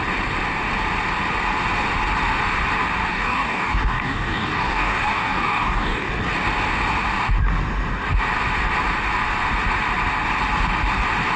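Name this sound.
wind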